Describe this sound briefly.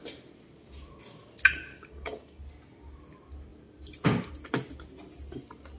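Eating sounds: chewing and smacking on small black berries bitten off a sprig, with a few short, sharp mouth clicks and sprig rustles scattered through.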